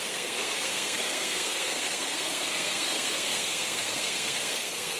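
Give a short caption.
Cone fountain firework spraying sparks.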